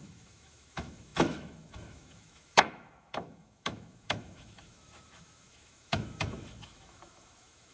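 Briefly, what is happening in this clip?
Wooden knocks and thuds as a rough-sawn board is knocked and pressed into place against a wooden wall above a window opening: about eighteen knocks, in clusters of two to four with short quiet gaps between.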